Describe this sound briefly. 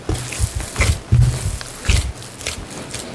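Minced-meat mixture being kneaded and pressed by a gloved hand in a ceramic dish: irregular wet squishing and soft slaps.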